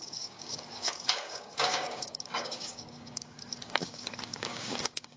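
Scattered clicks, knocks and rustling of hands working on an air-conditioning condensing unit, over a steady low hum.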